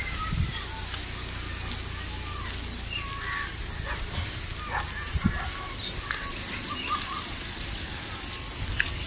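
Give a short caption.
Rural outdoor ambience: birds calling on and off over a steady high-pitched drone, with a low wind rumble on the microphone.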